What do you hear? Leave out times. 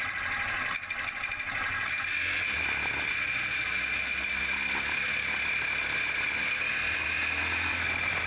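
Small engine of a quarter midget race car running hard on track, heard on board from the driver's seat.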